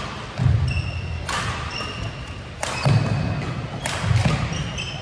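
Badminton doubles rally: a series of sharp racket-on-shuttlecock hits, mixed with shoe squeaks and dull footfalls on the court floor.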